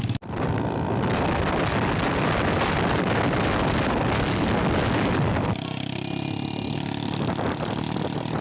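Engine of an open vehicle running steadily as it travels along a road. For most of the first half, heavy wind noise rushes over the microphone; after an abrupt change about five and a half seconds in, the engine hum is clearer under lighter wind.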